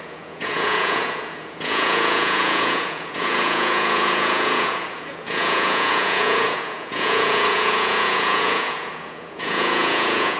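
The Pro Jacks' hydraulic pump running in six bursts of one to one and a half seconds each, a buzzing mechanical chatter with short pauses between, as it raises the car on the jacks.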